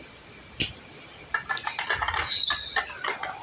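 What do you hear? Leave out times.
Plastic LEGO bricks clicking and clattering faintly as they are picked up and pressed together onto a baseplate.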